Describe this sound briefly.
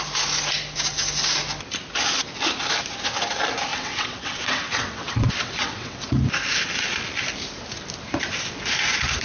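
Small kitchen knife working through fresh apples: repeated crisp scraping and slicing as the apples are peeled, cored and cut, with a few soft thumps.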